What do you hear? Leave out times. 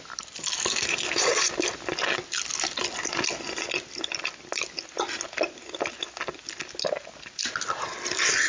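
Close-miked eating of sauced chicken wings: wet chewing and smacking in irregular clusters as meat is pulled off the bone.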